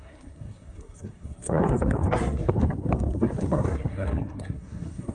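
Loud rustling and buffeting noise on the microphone, starting suddenly about one and a half seconds in after a quieter stretch of outdoor background noise.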